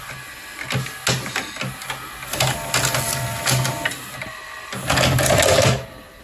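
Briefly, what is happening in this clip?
Akai VS-G205EDG VCR's tape transport running with its cover off.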